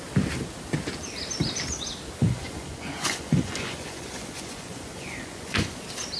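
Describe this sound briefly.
Footsteps thudding on a plywood tent platform built on a wooden frame, with a few sharp knocks.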